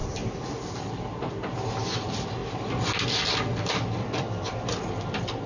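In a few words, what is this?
scissors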